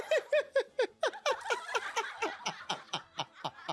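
A young woman laughing hard: a rapid string of high-pitched 'ha' bursts, about four or five a second, each sliding down in pitch.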